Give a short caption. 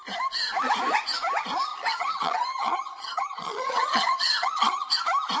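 Zebras calling.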